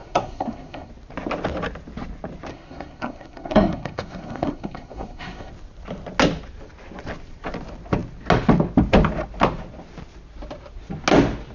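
Carpeted plastic trunk-lid trim cover being pressed onto the underside of a trunk lid: scattered knocks and clicks as its tabs are fitted into their holes, the loudest about three and a half seconds in and again near the end.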